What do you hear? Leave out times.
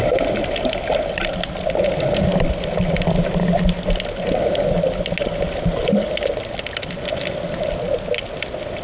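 Muffled underwater sound heard through a waterproof camera housing: a wavering water rush with many scattered sharp clicks and crackles.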